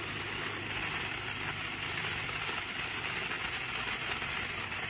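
Boom Wow Neon Fish firework fountain burning, a steady, even hiss of spraying sparks.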